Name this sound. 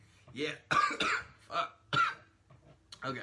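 cough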